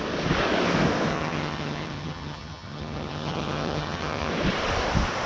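Ocean surf washing onto the beach, with a broad swell about half a second in, and wind buffeting the microphone in low, irregular gusts.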